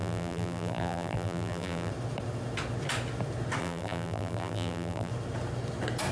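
Light taps and clicks on an iPad touchscreen while a drawing tool and ink colour are picked, with a few sharp taps in the first two and a half seconds and softer scratchy strokes later, over a low steady hum.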